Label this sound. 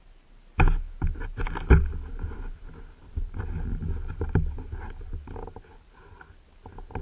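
microphone rumble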